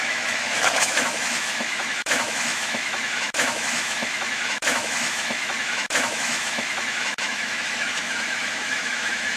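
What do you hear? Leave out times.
Suzuki SJ 4x4 crawling down a steep rutted track, its engine running under a steady hiss.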